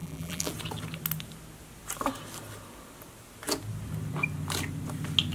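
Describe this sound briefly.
Thick clear glitter putty being squeezed and pressed by hands, giving scattered sharp wet clicks and pops.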